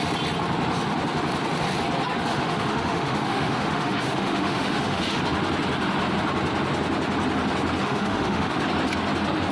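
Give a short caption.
Concrete mixer running, its rotating drum tumbling a load of stone chips. The noise is loud and steady throughout.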